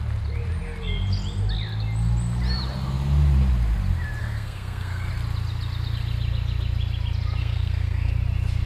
Soundscape of a more quiet part of town. A distant siren, birds (blackbird, robin, sparrow, chaffinch, pigeon, gull), barking dogs, a few slow cars, pedestrians, children, bicycles, chimes of a church bell. Binaural recording, Sony PCM-A10, Soundman OKM II classic microphone with ear muff for wind protection.
Schleswig-Holstein, Deutschland, 14 May 2021, 16:54